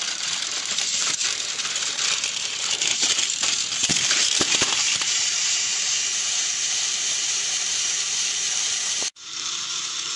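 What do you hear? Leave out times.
Battery-powered Plarail toy train engines running on plastic track, their small geared motors whirring with a hissy, clicking rattle as the engines push against each other.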